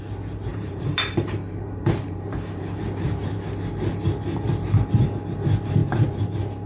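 Wooden rolling pin rolling back and forth over a round of dough on a hard countertop, a soft uneven rubbing, with a few sharp knocks on the worktop, the loudest near the end.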